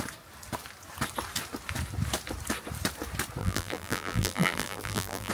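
Footsteps of a person climbing concrete outdoor steps: a steady run of short, sharp treads.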